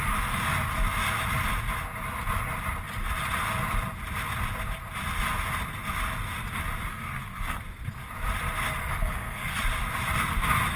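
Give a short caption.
Wind buffeting a helmet-mounted action camera, a continuous uneven rumble and hiss that rises and falls in gusts.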